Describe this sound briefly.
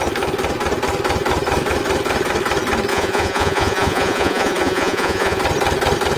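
Stationary flywheel engine of a water-well drilling rig running steadily, with a rapid, even knocking beat from its firing strokes.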